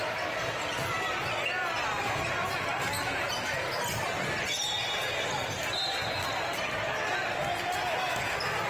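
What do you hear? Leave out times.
Basketball game in a reverberant gym: overlapping voices of players and spectators, a basketball bouncing on the hardwood court, and short high squeaks of sneakers on the floor now and then.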